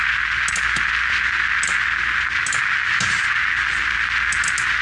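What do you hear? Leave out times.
Steady static hiss with scattered crackling clicks, over a faint low hum.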